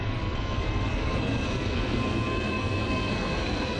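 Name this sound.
freight train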